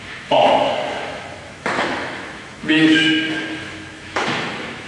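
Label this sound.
footsteps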